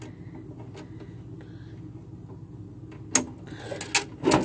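Plastic parts of a Breyer toy horse trailer being handled and knocked together: a couple of sharp clicks about three and a half and four seconds in, then a quick run of clicks and rattles near the end, over a steady low hum.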